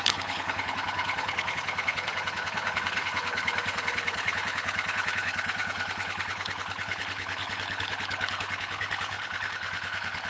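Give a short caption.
2012 Polaris Scrambler 500 ATV's single-cylinder four-stroke engine, started with the key.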